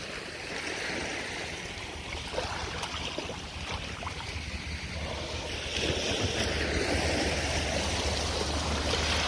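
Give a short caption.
Wind buffeting the microphone over small choppy waves lapping.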